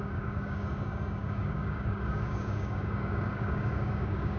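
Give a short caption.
Dortmund Stadtbahn light-rail train approaching through an underground station.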